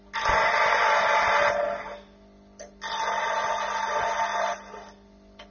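Bench grinder wheel grinding a steel single-point lathe tool bit held against it by hand. There are two grinding passes of about two seconds each, a loud hiss, over the faint steady hum of the running motor.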